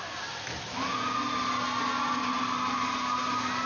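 Amusement ride's motor giving a steady whine that starts about a second in and holds.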